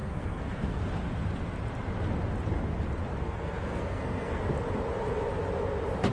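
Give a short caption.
Steady rumble of wind buffeting the microphone over rushing river current around a small boat.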